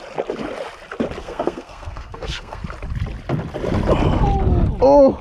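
Wind buffeting the microphone over water around a small boat, with scattered clicks and knocks from a spinning reel and rod being worked while a fish is fought. A brief vocal cry about four and a half seconds in.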